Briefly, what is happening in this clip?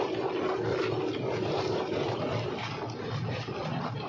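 Large jaw crusher running under load, its jaw grinding and cracking big stone blocks, over a steady low machine drone.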